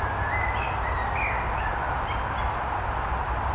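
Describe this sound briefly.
Woodland ambience.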